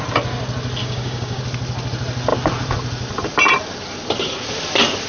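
Stir-frying noodles in a wok: a metal spatula knocks against the wok several times, the loudest a ringing clang a little after halfway, over frying. A steady low engine-like hum runs underneath and stops about two and a half seconds in.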